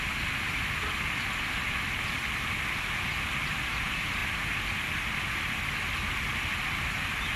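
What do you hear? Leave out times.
Small stream bubbling and flowing, a steady rush of running water with no change throughout.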